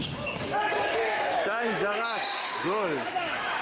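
Handball match on an indoor wooden court: a ball bouncing on the floor among players calling out to each other.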